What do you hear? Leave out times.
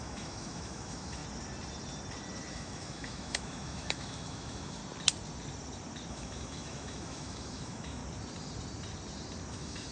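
Insects buzzing steadily in the trees over a low outdoor rumble.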